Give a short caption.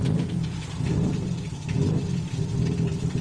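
Hyundai Tiburon's 2.7-litre V6 with aftermarket camshafts idling at about 1,000 rpm, heard from inside the cabin; the idle rises and falls unevenly, with a fine crackle over the engine note.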